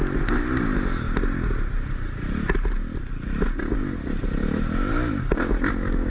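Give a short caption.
Off-road dirt bike engine revving up and down again and again as the throttle is worked, with scraping and clattering from the bike over rough ground.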